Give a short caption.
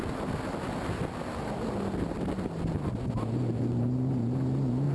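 Car engine heard from inside the cabin under hard driving through a cone course, its note rising and falling between roughly 3,700 and 5,500 rpm as the driver accelerates and lifts.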